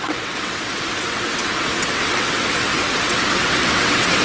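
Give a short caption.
Small wood fire burning in a compact firebox stove: a steady hiss with faint scattered crackles.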